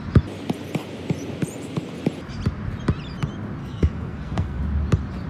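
Soccer ball being juggled with the feet: a steady run of light thuds, about three touches a second.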